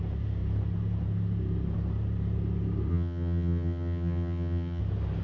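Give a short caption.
Polaris RZR Turbo side-by-side's turbocharged twin-cylinder engine running steadily at trail speed, heard from the driver's seat.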